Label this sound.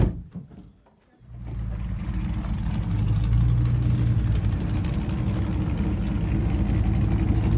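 Jeep engine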